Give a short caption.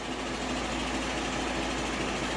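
Detroit Diesel DD15 inline-six diesel engine running steadily on a test stand with an even hum.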